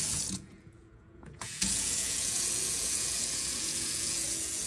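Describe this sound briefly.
A few sharp knocks and clunks of things handled in a stainless steel kitchen sink.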